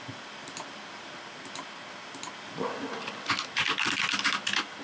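Typing on a computer keyboard: a few scattered keystrokes, then a quick burst of rapid typing about three and a half seconds in.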